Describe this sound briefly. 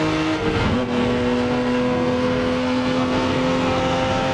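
Race car engine heard from inside the cockpit, pulling hard on track.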